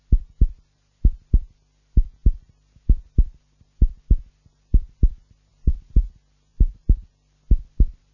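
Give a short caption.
Slow heartbeat.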